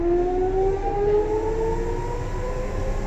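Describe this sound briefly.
Seibu 2000 series electric train accelerating, heard on board: the armature-chopper traction motors' whine climbs steadily in pitch as speed builds, over steady rail rumble.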